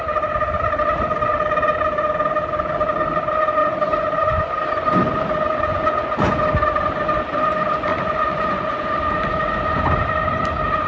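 Scarborough Tramway cliff funicular in motion as the car travels down the incline, giving a steady high-pitched whine over a low rumble, with a couple of faint knocks midway.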